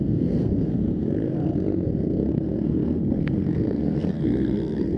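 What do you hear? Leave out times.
Motocross bikes racing, engines revving up and down over and over as riders work the throttle and gears, with several pitch rises and falls.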